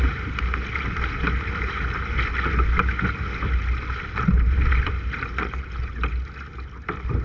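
Paddle strokes splashing and water rushing along a K1 sprint kayak's hull, with wind rumbling on the microphone. The strokes come irregularly, and the sound fades over the last couple of seconds as the paddling eases.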